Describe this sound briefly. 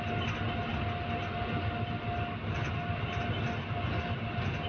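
Diesel-electric locomotive, a GE U40, running at speed with a steady rumble from the engine and wheels.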